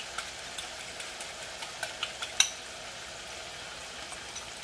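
Food sizzling as it fries in oil in a pan, a steady hiss, with a few light clicks of a utensil against the pan and one sharper knock about two and a half seconds in.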